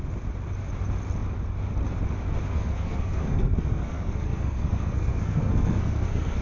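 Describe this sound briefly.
Harley-Davidson Shovelhead V-twin engine running as the motorcycle rides along, heavily mixed with wind buffeting on the helmet-mounted microphone.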